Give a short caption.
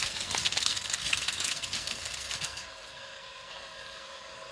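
Glass sparkling-wine bottles clinking and rattling against each other as they are handled and taken from a rack.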